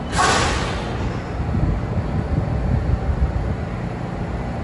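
A New York City subway train standing in the station gives off a steady low rumble. About half a second in there is a short burst of hiss, and a sharp click comes near the end.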